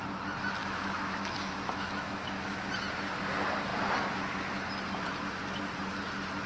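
A large flock of geese, snow geese among them, calling as one dense chorus that swells about three seconds in, with a steady low engine hum underneath.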